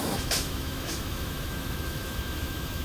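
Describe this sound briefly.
Steady low background rumble.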